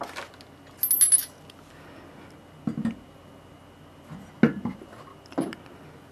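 Chrome deep sockets of an Astro Products 3/8-inch-drive hex socket set clinking and knocking against each other and their holder rail as the set is lifted from its clear plastic case and stood upright by hand. A handful of separate short clinks and taps, the sharpest about four seconds in.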